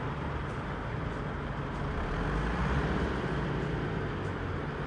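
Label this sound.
tractor engine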